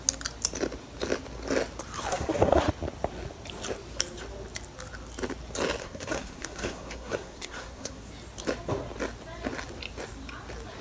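Crunchy snack being bitten and chewed close to the microphone: irregular crisp crunches, with a louder run of crunching about one and a half to two and a half seconds in.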